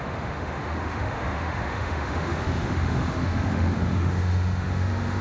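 Road traffic on a wet road: steady tyre and engine noise, with a low engine hum that grows stronger about halfway through as a vehicle passes.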